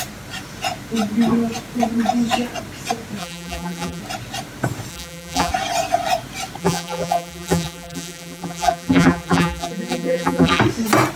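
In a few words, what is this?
whisk in pan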